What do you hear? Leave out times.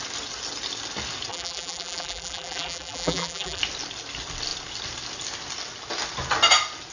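Boiled potato gnocchi sizzling steadily as they pan-fry in a nonstick frying pan, crisping on the outside.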